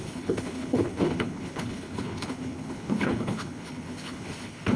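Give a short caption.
Plastic clicks and knocks as the control-panel cover of an LG top-loading washing machine is prised loose with a screwdriver and lifted.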